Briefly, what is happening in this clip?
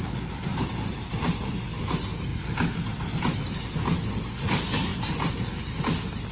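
Hay baler and bale wagon working in the field behind a tractor: a steady engine rumble with repeated clattering knocks from the machinery as bales are pushed up the wagon's chute.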